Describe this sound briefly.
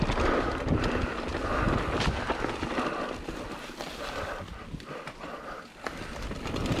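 Wind rushing over an action camera's microphone as a downhill mountain bike descends a dirt trail, with the tyres rolling over dirt and gravel and the bike rattling and knocking over bumps.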